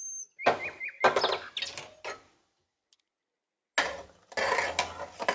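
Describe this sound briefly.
Aluminium Prestige pressure cooker being opened: metal clanking and scraping as the lid is handled off, with a few short high bird chirps in between.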